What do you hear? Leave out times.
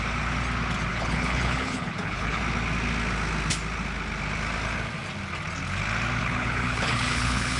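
Fendt Favorit 512 C's six-cylinder diesel engine working steadily under load while ploughing.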